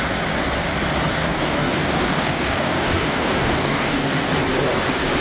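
Steady rush of a fast mountain river tumbling over rocks in white-water rapids.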